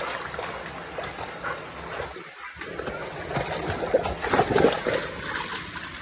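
Two dogs splashing and scrambling through shallow mud and water as they play, with the splashing loudest around three and a half to four and a half seconds in.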